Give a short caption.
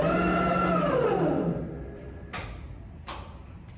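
Diamond-cut wheel lathe ending a cutting pass: the steady cutting sound fades out.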